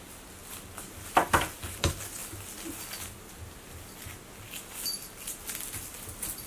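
Plastic gift ribbon rustling and crackling as a cat chews and tugs at it, with a burst of louder crackles about a second in and smaller rustles after.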